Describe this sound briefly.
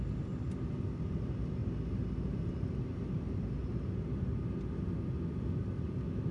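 Cabin noise inside a Sukhoi Superjet 100 airliner on approach: its SaM146 turbofans and the airflow make a steady low rumble with a hum.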